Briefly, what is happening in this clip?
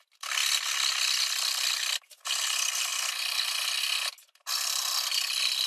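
A hand fretsaw cutting shapes out of a wooden board, a steady rasping in long stretches broken by short gaps.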